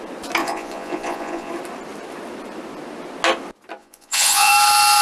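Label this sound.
power tool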